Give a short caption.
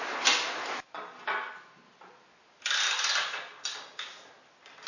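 Bicycle parts and hand tools being fitted together: a string of separate metal clinks, clicks and knocks, some with a short ring, with quiet gaps between them. An adjustable wrench on the headset and a front-wheel quick-release skewer are among them.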